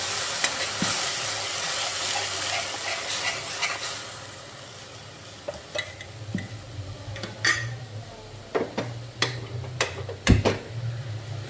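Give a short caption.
Wet tomato, green chilli, ginger and garlic paste hitting hot oil in a metal kadhai.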